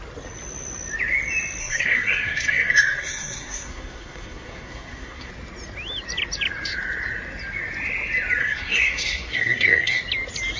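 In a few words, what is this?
bird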